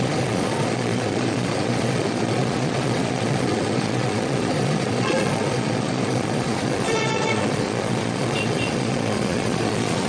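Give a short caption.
Diesel bus engines running steadily in a terminal.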